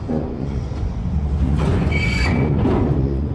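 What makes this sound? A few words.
metal drawer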